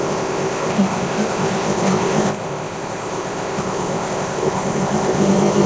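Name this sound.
honey bees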